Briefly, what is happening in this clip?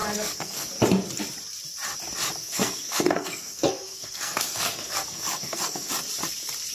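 A knife slicing thin rounds off a raw banana stem, the slices dropping into a basin of salted water: a run of short cuts at irregular intervals. Crickets chirp steadily behind.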